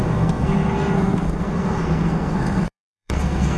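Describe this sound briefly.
Steady low engine and road drone heard inside a car driving in freeway traffic.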